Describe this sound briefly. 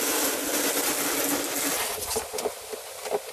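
A dog bed pad being stuffed into a plastic dog crate.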